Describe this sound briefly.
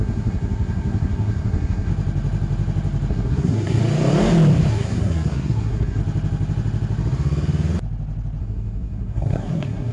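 Motorcycle engine started with its exhaust baffle removed.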